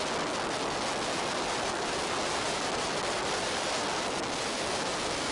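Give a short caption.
Wind buffeting the microphone over the running engine of a motorbike pulling away and riding through traffic.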